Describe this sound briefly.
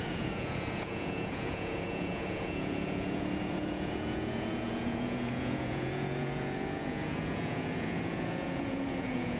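Lotus Esprit V8 race car's engine, loud inside the cabin, revving hard up through the gears and dropping back on the shifts and braking as it laps the circuit.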